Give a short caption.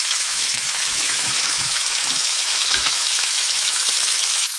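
Bacon strips sizzling steadily in hot fat in a metal frying pan, with a few short clicks and knocks of metal tongs against the pan as the strips are turned.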